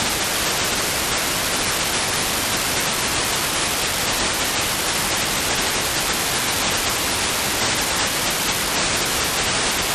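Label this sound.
radio static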